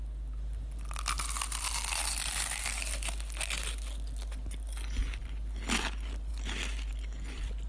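Dense, crisp crunching and crinkling for about three seconds, then a few single crunches, over a steady low hum. Near the end it cuts off suddenly into a faint hissing outdoor background.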